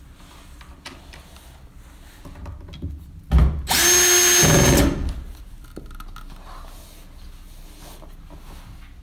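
Cordless drill driving a screw through a furniture-leg mounting plate into the cabinet: a short blip, then about a second of steady motor whine, roughly four seconds in.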